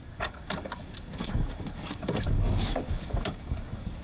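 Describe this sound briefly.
Irregular clicks and knocks from a seatbelt retractor and its webbing being handled and worked into place by hand.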